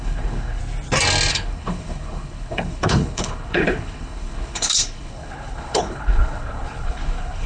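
Metal clinks and clanks of a 16 mm socket and wrench being fitted and handled on a stabilizer link nut: a short scrape about a second in, then a handful of separate sharp clinks.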